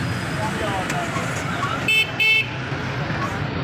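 A vehicle horn sounds two short toots about two seconds in, over the steady noise of busy street traffic.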